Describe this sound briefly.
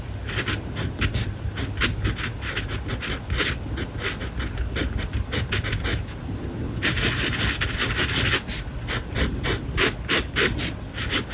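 Glass dip pen scratching faintly on notebook paper: many short strokes of handwriting.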